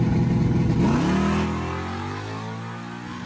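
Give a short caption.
A big-block Chevy V8 on nitrous in a 1966 Chevelle station wagon at full throttle down the drag strip.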